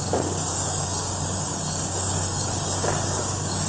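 Steady chirring of insects in the background, with a faint clink of riveted steel mail rings about half a second in and again around three seconds as the hauberk is handled.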